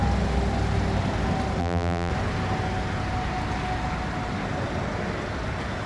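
Steady rumble of road traffic outdoors, with a faint steady hum running through it.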